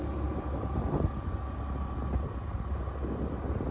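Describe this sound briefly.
Suzuki scooter being ridden along a road.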